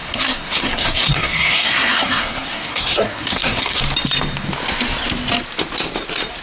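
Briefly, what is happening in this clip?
A machete striking and splitting bamboo strips: a quick, irregular run of sharp knocks and cracks.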